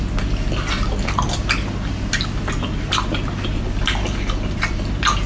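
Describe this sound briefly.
Close-miked eating.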